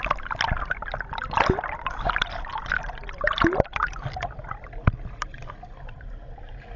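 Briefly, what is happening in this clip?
Pool water splashing and gurgling, picked up by a camera at and under the surface.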